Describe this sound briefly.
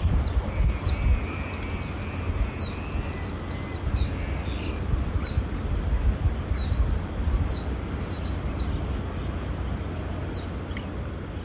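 Small birds chirping.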